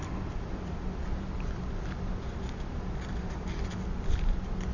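Soft, scattered rustles and light taps of cardstock cut-outs being picked up and handled on a table, over a faint steady low hum.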